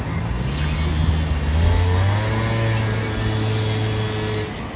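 A car's engine running as it drives past. It is loudest about two seconds in, its pitch bends, and it fades out near the end.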